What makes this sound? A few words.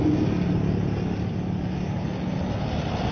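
car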